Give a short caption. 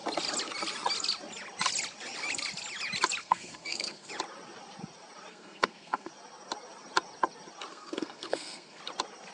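African elephant kicking and scuffing the dry ground and grass with its front foot.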